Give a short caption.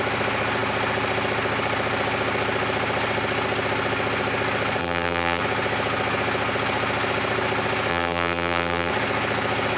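Dongfeng 24 hp single-cylinder diesel engine running just after a hand-crank start.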